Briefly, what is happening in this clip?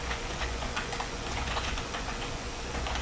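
Computer keyboard typing.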